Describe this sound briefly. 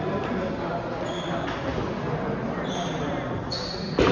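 Table tennis balls clicking off bats and the table in scattered, irregular sharp ticks.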